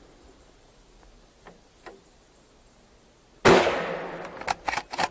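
A single rifle shot about three and a half seconds in, loud and sudden, dying away over about a second, followed by several sharp clicks and knocks.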